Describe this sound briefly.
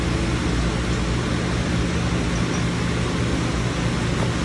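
Steady low hum and hiss of running machinery.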